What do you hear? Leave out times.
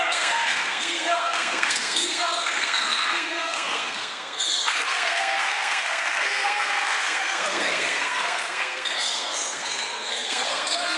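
A basketball dribbling and bouncing on a hardwood gym floor during a game, with players' and spectators' voices echoing in the large hall.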